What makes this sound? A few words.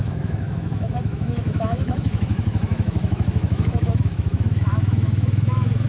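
engine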